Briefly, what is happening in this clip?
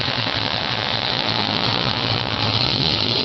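Corvette SR-2-style roadster's engine running as the car drives, a steady low engine note.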